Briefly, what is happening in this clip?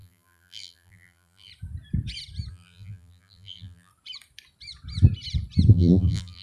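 Small birds chirping over and over, short high rising-and-falling notes in quick runs.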